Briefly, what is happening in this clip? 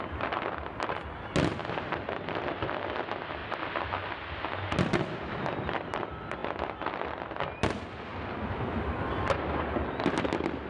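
Fireworks display: aerial shells bursting in an irregular run of sharp bangs.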